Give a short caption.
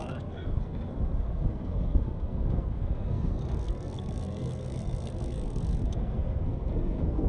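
Wind rumbling steadily on the microphone over the water.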